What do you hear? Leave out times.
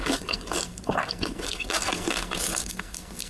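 Close-miked eating sounds.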